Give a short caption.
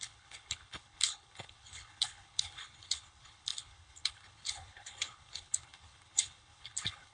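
Budgies cracking and husking millet seeds from a millet spray: a quiet, irregular patter of tiny clicks, with a few sharper ones now and then.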